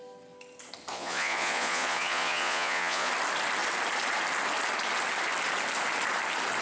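Audience and performers applauding after a piece ends. The clapping breaks out about a second in and then holds steady.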